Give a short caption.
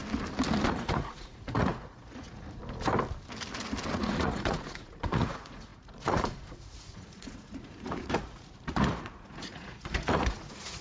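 Mountain bike riding over wooden trail features such as teeter-totters.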